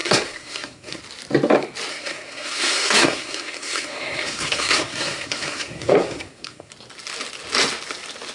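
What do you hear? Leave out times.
Plastic bubble-padded mailer being cut and pulled open by hand.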